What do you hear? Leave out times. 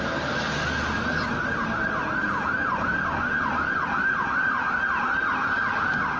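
Emergency vehicle siren in a fast yelp.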